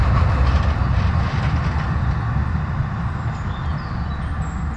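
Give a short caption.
A tram passing by.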